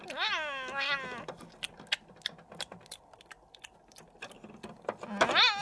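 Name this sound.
human voice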